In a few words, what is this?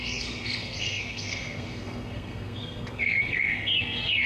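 birds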